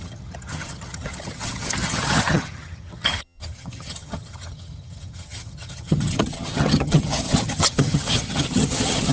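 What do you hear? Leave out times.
Tent fabric and a plastic ground tarp rustling and crinkling as a tent is handled and staked out, with irregular scrapes and a few sharp clicks.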